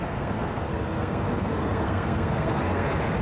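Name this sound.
road traffic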